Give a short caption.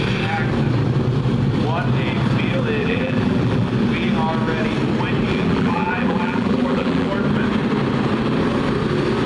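A field of Sportsman stock cars racing in a pack around a short oval track, their engines running hard.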